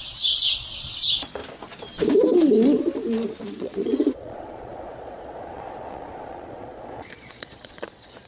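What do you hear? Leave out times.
A run of separate bird sounds.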